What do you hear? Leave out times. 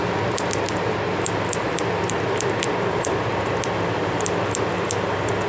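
Plastic CNC cable-chain links clicking as they are handled and snapped shut over a cable.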